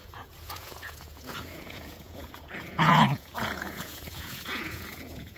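Jack Russell Terrier puppies playing and tussling, making short vocal noises, with one loud bark about halfway through.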